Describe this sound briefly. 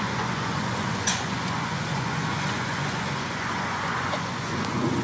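Steady low hum of a vehicle engine running, under an even hiss.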